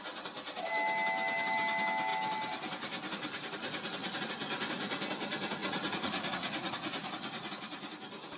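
Battery-powered toy steam locomotive running along plastic track with a fast, continuous clicking rattle from its wheels and motor, growing somewhat louder as it comes closer. About half a second in, a chord-like train whistle sounds for nearly two seconds. Near the end the sound cuts abruptly to a steady low hum.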